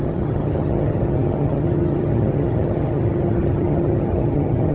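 Steady road and engine noise inside the cabin of a vehicle cruising on an expressway: a constant low rumble with a faint hum.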